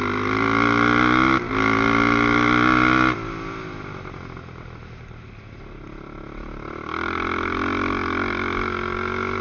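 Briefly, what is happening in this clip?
Racing quad ATV engine running hard over rough dirt, its pitch climbing steeply and dropping back again and again as the rider works the throttle and gears.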